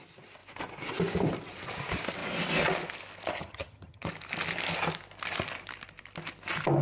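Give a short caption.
Packaging being handled: plastic wrap crinkling and rustling while cardboard and styrofoam packing are moved, in irregular bursts with a few dull knocks.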